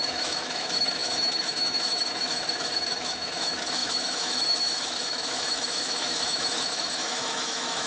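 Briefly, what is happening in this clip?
Atlas metal lathe running under power while a boring-bar threading tool cuts an internal thread in a steel bore: a steady mechanical running noise with a thin, high, steady whine.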